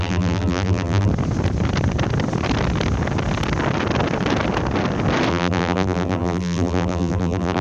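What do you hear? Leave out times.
Wind buffeting the microphone aboard a passenger catamaran running at speed on the open sea, over a steady, dense noise of the boat and the water.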